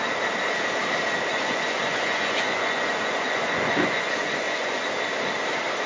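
Irish Rail 201 class diesel locomotive standing at idle: a steady engine rumble with a constant high whine over it. A short thump about two-thirds of the way through.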